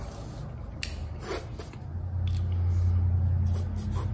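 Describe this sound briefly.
Graphite pencil scratching on drawing paper in short shading strokes, with many small ticks of the lead against the paper.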